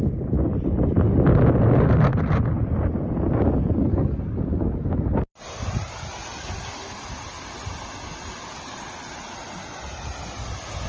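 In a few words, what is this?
wind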